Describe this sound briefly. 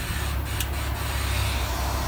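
A steady low mechanical drone with hiss runs throughout.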